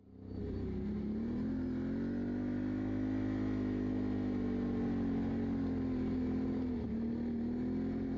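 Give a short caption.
Can-Am Renegade 1000 XMR ATV's V-twin engine running steadily under way, its pitch rising and settling a few times as the throttle changes.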